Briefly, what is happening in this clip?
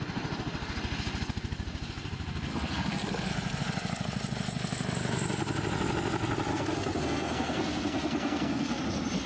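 Display aircraft flying past overhead: a loud engine sound with a high whine. Its pitch slides down as it goes by, and the sound eases off somewhat after the pass.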